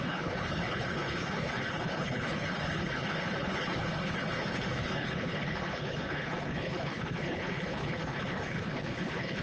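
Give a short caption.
MAPP gas hand torch burning with a steady, unbroken hiss of flame, heating a seized brake-line fitting on a master cylinder to free it.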